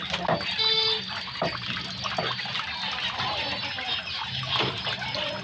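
Heavy cleaver chopping dressed quail on a wooden chopping block: three sharp chops, two about a second apart early on and one about four and a half seconds in, over steady background noise.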